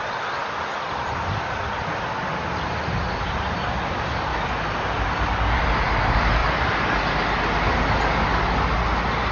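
Steady rushing outdoor background noise with a low rumble that builds after about five seconds, and faint, very high, thin chirps repeating in the second half.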